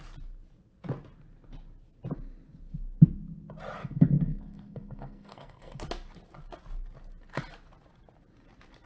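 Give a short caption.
Cellophane wrapper on a trading-card box being torn and crinkled by hand, in intermittent crackles, with cardboard boxes handled and a few louder knocks.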